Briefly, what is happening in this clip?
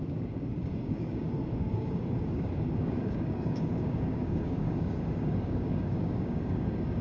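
Airliner cabin noise heard from a window seat of an Airbus A320-family jet coming in to land.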